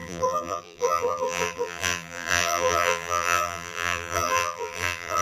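Squeaky rubber chicken toy being chewed and squeezed by a dog, giving short squeaks at the same pitch over and over, a few a second.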